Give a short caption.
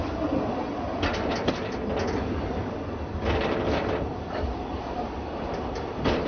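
Train carriage running along the track: a steady low rumble with irregular sharp knocks and clicks as the wheels pass over rail joints.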